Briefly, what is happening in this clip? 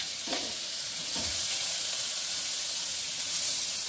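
Boiled chickpeas sizzling in hot oil and spiced onion-tomato masala in an aluminium kadhai, a steady frying hiss.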